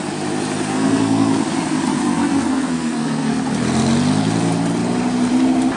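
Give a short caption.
Supercar engines revving as the cars drive off, in short clips joined by sudden cuts.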